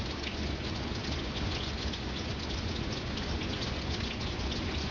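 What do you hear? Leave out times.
Heavy rain pouring down steadily, a dense patter of drops hitting surfaces.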